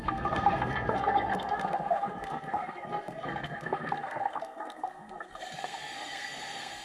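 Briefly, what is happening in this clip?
Underwater breathing of a scuba diver.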